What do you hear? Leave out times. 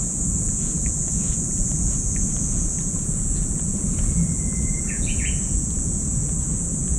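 A steady high drone of cicadas.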